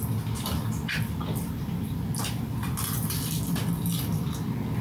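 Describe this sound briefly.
Close-up eating sounds: soft chewing and small wet, squishy mouth noises, with scattered light clicks of fingers picking rice off a plate.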